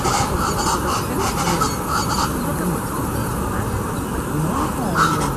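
Guacharacas (chachalacas) giving raucous, repeated calls, with a rapid pulsing chatter in the first half that thins out about halfway through.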